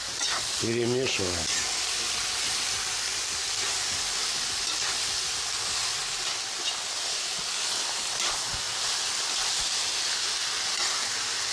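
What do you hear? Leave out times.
Shredded cabbage with onion, carrot and tomato paste sizzling in hot oil in a kazan as it is stirred with a metal slotted spoon, which clinks against the pot now and then.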